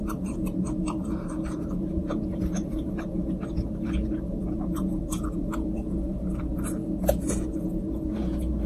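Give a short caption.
Close-miked chewing of crispy fried chicken: scattered soft crunches and mouth clicks.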